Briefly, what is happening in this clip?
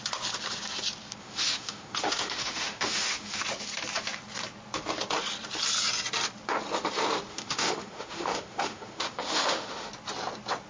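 Folding camping-stove wind shield of thin hinged metal panels being handled and unfolded on a wooden tabletop: repeated metallic clinks and rattles of the panels and their hinges.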